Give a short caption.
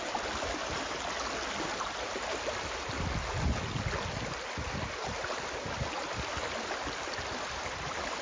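Water of the Spree river rushing, a steady even hiss.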